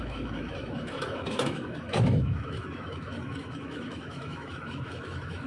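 Diesel engine idling steadily, with two sharp knocks about one and a half seconds in, the second louder and heavier with a short ring after it.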